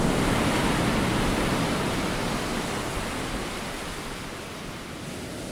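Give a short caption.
Ocean surf.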